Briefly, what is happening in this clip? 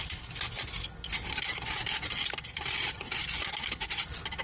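Small bristle brush scrubbing the steel backing plate and wheel cylinder of a drum brake clean, in quick repeated rubbing strokes over the metal.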